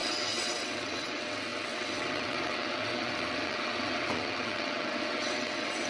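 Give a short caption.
Meat band saw running steadily, its blade cutting through a frozen fish into steaks, with a sharper hissing rasp each time a slice is cut, several times at irregular intervals.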